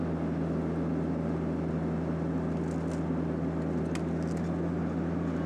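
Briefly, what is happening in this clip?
TYM T474 compact tractor's diesel engine running at a steady speed.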